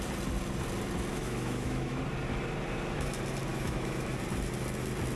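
Wire-feed (MIG-style) welding on a steel tube frame: a steady hiss over a steady low hum.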